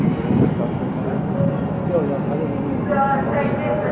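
Indistinct voices of people over steady background noise, with a brief held, higher-pitched call about three seconds in.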